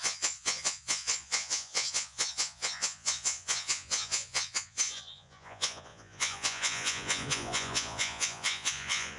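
Hammer blows on red-hot leaf-spring steel lying on a steel post anvil: a fast, even run of sharp strikes at about four a second, a pause of about a second just past the middle, then a second run of strikes.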